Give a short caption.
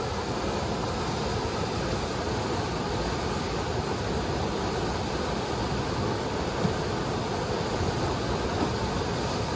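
Steady, loud rush of churning whitewater from the Eisbach's standing river wave.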